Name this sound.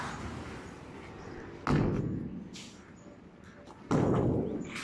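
concrete breaking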